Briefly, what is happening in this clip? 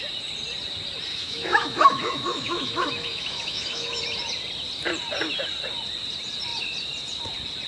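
Early-morning rural birdsong: scattered bird calls over a steady high-pitched tone.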